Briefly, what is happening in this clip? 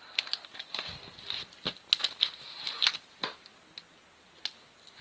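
Slime being kneaded and squeezed by hand, making a run of small, irregular sticky pops and clicks.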